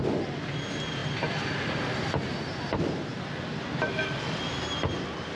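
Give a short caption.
Cleaver chopping cooked meat on a thick round wooden chopping block: repeated sharp knocks, quick runs of strikes.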